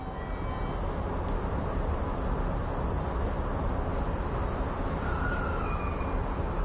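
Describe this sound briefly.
Tokyu 3020 series train's cab with a steady low rumble and hum.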